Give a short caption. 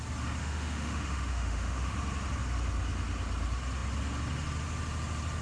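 Heavy truck engine idling with a steady low drone, over the constant rush of floodwater pouring across the road.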